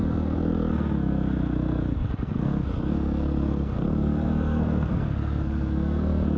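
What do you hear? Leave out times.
Motocross bike engine ridden hard, heard from on the bike: it revs up and drops back over and over as the rider accelerates and shifts down the straights and backs off into corners.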